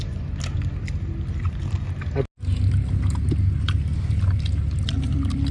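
People chewing and biting into cooked fish, with scattered small crunches and clicks, over a steady low rumble. The sound drops out for an instant about two seconds in.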